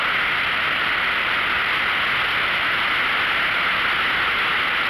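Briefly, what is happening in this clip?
Yamaha XVS 1300A Midnight Star's V-twin with a Vance & Hines Pro Pipe 2-into-1 exhaust, heard from on board.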